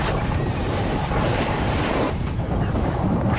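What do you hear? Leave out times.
Wind rushing over the camera's microphone as the rider speeds down the slope.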